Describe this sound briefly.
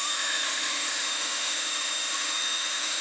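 A small electric food processor runs at full speed, blending flour, butter and salt into pastry crumb with a steady high whine.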